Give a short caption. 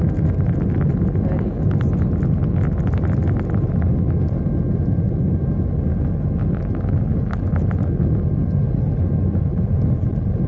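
Airbus A320 cabin over the wing during takeoff: the jet engines at takeoff power and the roll down the runway make a loud, steady, deep rumble.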